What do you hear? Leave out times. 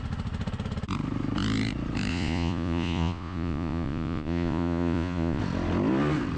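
A motor vehicle engine running.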